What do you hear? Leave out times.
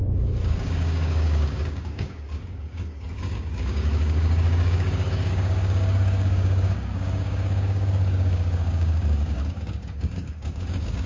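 1956 Chevrolet truck's 235 inline-six running, heard from inside the cab.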